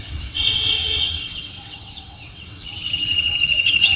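Birds calling: a short, high, fluttering trill about half a second in, then a longer, rapidly pulsed high trill from about three seconds in, over faint outdoor background noise.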